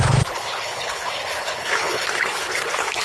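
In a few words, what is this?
motorcycle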